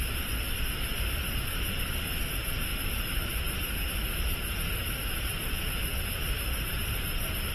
北投區關渡里, Taipei City - Environmental sounds
Traffic Sound, Environmental sounds, Birdsong, Frogs
Binaural recordings
Beitou District, 關渡防潮堤, 17 March 2014